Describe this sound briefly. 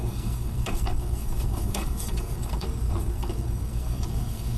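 A screwdriver backing out the single screw that holds a PCI slot cover on a computer case's steel back panel: scattered small metallic clicks and ticks over a steady low hum.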